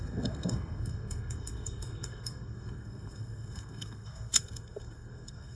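Light clicks and small rattles of hands handling an opened Samsung washing-machine lid-lock assembly, its plastic housing and parts knocking together, with one sharp click about four and a half seconds in.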